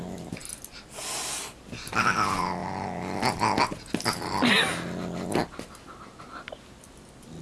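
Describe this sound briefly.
Dog growling in play while wrestling with a cat.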